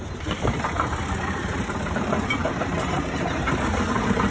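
A vehicle engine idling with a steady low rumble that grows slowly louder, with a few light knocks about a second in.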